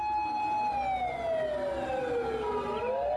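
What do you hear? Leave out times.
Fire truck siren wailing, with layered tones.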